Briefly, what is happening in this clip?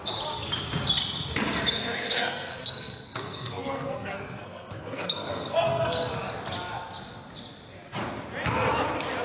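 Basketball game on a hardwood gym floor: the ball bouncing and players shouting to each other, echoing in a large hall.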